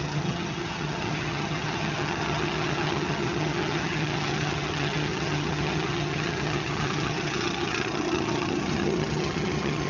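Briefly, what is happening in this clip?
A train running on the line.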